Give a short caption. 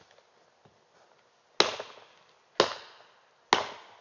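Gränsfors Bruk Wildlife Hatchet chopping into a leaning tree trunk.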